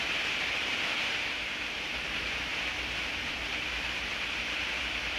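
Steady hiss with a faint low hum underneath: room tone with no distinct event.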